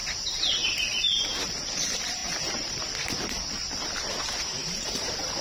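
Tropical forest ambience: a steady high hiss, with a short falling bird call about half a second in and two sharp clicks around the middle.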